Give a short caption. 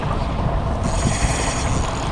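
Wind buffeting the microphone on a small boat at sea, a steady low rumble with water noise.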